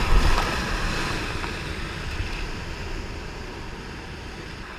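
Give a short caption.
Rushing whitewater of river rapids heard close up from a kayak running them, a steady hiss of churning water.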